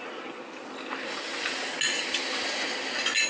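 Forks scraping and clinking against plates of noodles: a quiet scrape, then two sharp clinks about a second and a half apart, near the middle and near the end.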